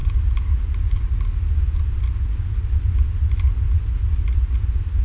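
Hedgehog eating from a metal bowl: faint, irregular clicks and crunches of chewing and food knocking in the bowl, over a steady low hum.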